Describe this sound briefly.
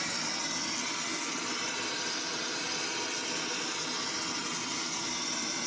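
Gas brazing torch flame burning with a steady hiss while a copper access-valve joint on a refrigerator compressor is being brazed.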